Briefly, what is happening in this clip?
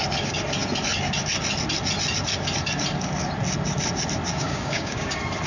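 A hand rasp scraping across a carved stone sculpture in quick, repeated short strokes.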